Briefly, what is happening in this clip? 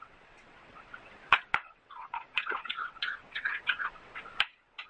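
Close-miked ASMR eating sounds of rice and chicken curry being eaten by hand: chewing with wet smacks and sharp lip and tongue clicks.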